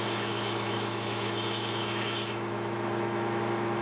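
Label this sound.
circular sawmill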